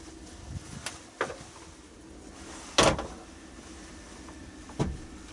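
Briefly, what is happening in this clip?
A few sharp knocks.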